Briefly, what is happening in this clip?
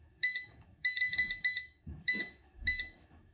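Power XL 10-quart air fryer oven's touch-control panel beeping as its buttons are pressed to set the cooking time: about fifteen short beeps on one pitch, some in quick runs, with a few soft knocks between.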